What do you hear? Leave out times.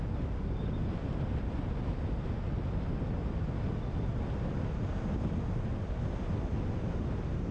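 Steady wind and road noise of a car on the move, with wind rushing over the microphone.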